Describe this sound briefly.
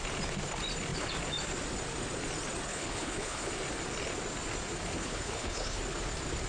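Outdoor ambience.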